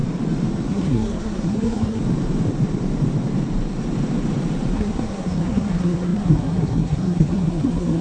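Wind rushing over the microphone of a motorcycle riding at road speed, a steady low rumble, with the Suzuki DR 650's single-cylinder engine running underneath.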